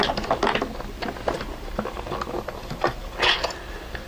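Small irregular clicks and scrapes of hard plastic as the shell and arm joints of a Sharper Image toy fighting robot are handled and worked apart, with a sharper click about three seconds in.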